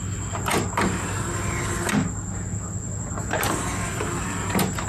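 TEAC VRDS-7 CD player's disc tray and loading mechanism at work: a faint motor whir as the tray slides, with about five soft clicks and clunks spread through, the sharpest about two seconds in.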